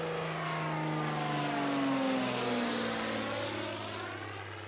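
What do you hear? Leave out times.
An engine passing by.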